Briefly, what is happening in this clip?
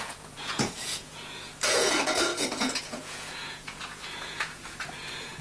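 Kitchen clatter: pots, lids, a kettle and crockery being handled, with irregular knocks and clinks, several of them sharp and loud.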